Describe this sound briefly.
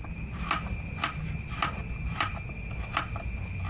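A knife slicing carrots on a wooden board.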